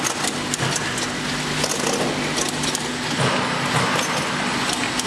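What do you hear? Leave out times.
Automatic bottle conveyor and capping machine running: a steady motor hum with rapid, irregular clicking and clinking as small brown bottles knock together and against the guide rails.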